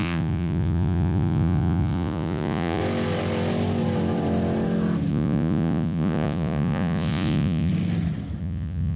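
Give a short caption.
Engines of lifted mud trucks revving hard and easing off again and again while the trucks churn through a mud pit.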